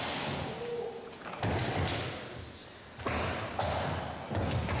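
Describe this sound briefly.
Irregular heavy thuds of karate partner practice.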